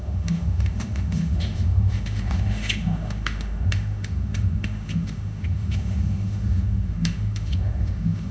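Small plastic clicks and taps as a pink plastic toy comb is picked up and handled close to the microphone, over a low handling rumble. The sound cuts off suddenly near the end.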